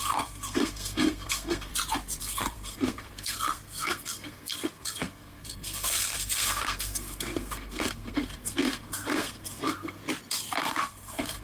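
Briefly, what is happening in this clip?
Close-up crunching of freezer frost and ice being chewed.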